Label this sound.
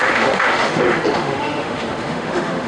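room ambience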